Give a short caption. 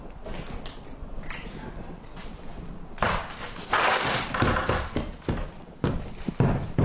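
Irregular footsteps, thuds and clicks on bare wooden floorboards littered with broken glass and debris, echoing a little in a large empty room.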